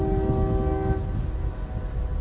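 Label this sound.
train horn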